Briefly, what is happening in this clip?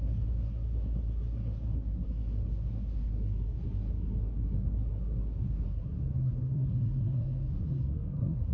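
A car driving on a wet road, heard from inside the cabin: steady engine and tyre noise.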